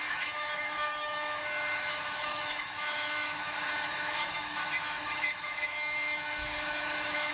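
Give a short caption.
Multi-spindle 4-axis CNC router carving wood: the spindle motors give a steady whine at several pitches over a constant hiss as the bits cut into the wooden workpieces turning on the rotary axes.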